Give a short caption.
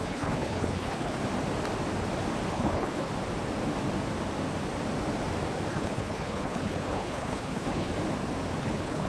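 Small waterfall pouring into a creek pool: a steady, unbroken rush of water.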